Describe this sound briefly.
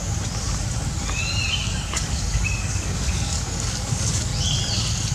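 Outdoor forest ambience: a steady low rumble and a high hiss.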